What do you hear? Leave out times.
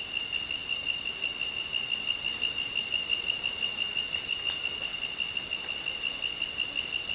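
Insect chorus: several steady, high-pitched shrill tones layered together.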